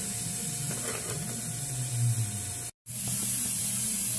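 Aluminium lid set down on a cooking pot with a single clink, followed by a steady low hum and faint hiss as the covered pot cooks.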